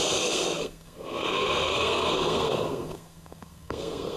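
A person's slow, deep breathing during a held yoga forward fold: two long breaths, a short pause, then a sharp click and the start of another breath near the end.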